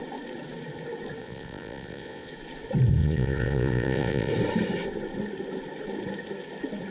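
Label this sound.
scuba bubbles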